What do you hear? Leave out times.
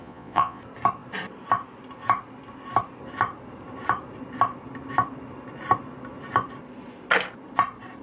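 Kitchen knife chopping vegetables, including a red bell pepper, on a wooden cutting board.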